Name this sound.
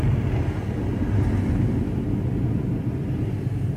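car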